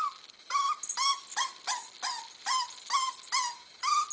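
A young corgi puppy whimpering in a run of about ten short, high whines, each rising then falling, roughly two a second. It is the anxious whining of a puppy hesitating at the edge of a stair step, afraid to step down.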